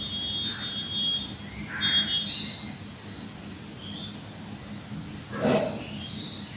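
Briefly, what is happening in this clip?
Crickets trilling faintly in one steady high-pitched note.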